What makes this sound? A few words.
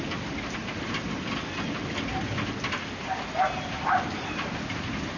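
rain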